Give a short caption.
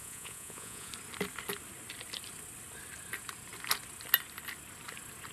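Cat crunching dry kibble from a metal bowl, with irregular crisp clicks and crunches as pieces are bitten and knock against the metal.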